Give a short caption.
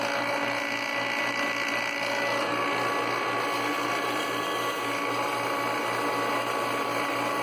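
Matco ACRM134 refrigerant recovery machine (Robinair-built, 1997) running steadily with a mechanical hum and whine during its oil drain, as oil is let through the opened valve into the drain bottle.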